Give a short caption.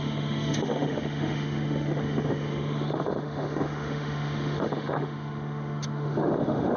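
Farm tractor engine running steadily while plowing the field, a constant low drone, with wind on the microphone.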